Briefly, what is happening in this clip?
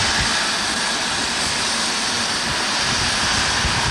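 Flying Scotsman, an LNER A3 Pacific steam locomotive, steadily hissing steam while standing on a turntable.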